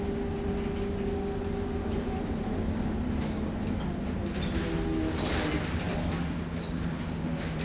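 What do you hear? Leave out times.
Inside an Ikarus 415T trolleybus under way at steady speed: the electric traction drive hums steadily over tyre and road rumble. The body and fittings rattle.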